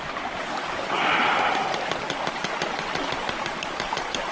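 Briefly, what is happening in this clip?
Shallow stream running.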